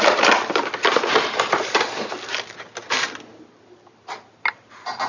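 Kraft-paper pouch of ground flaxseed meal crinkling and rustling as it is handled and opened. The crinkling is dense for the first two and a half seconds, comes once more in a short burst, then thins to a few light clicks.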